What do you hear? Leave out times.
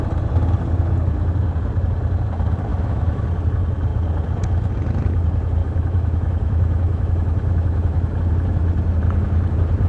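ATV engine idling steadily, with a few brief swells of louder engine noise from other quads working in the mud ahead.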